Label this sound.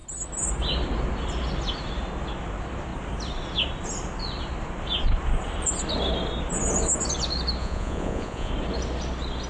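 songbird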